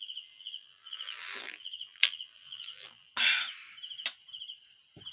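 A cricket chirps in short, evenly repeated trills. Over it come two noisy sips of hot coffee and two sharp clinks of a spoon against a ceramic mug, the first clink the loudest sound.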